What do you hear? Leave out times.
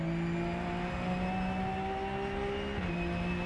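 Porsche 997 GT3 Cup's flat-six engine heard from inside the race car's cockpit, pulling under acceleration with its pitch climbing steadily.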